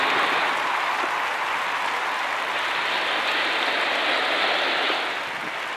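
Breaking surf and whitewater rushing in the shallows: a steady hiss that eases a little about four and a half seconds in.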